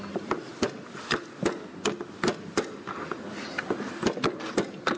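Rapid clacks of wooden chess pieces set down on the board and the chess clock's buttons slapped, about three sharp clicks a second: a bullet blitz game played at around two moves a second.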